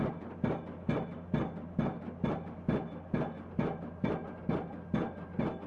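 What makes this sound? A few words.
pile driver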